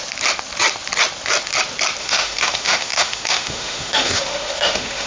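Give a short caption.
Vegetables sizzling in a stainless steel sauté pan as a wooden spatula stirs them.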